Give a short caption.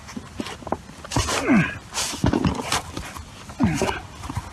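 A person getting down from kneeling to lying prone with a rifle: scattered knocks and rustles of the rifle and gear against a mat.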